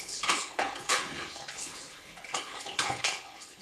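Plastic toy food pieces being handled and set down on a tray and table: a string of irregular sharp clacks and knocks, a few of them louder.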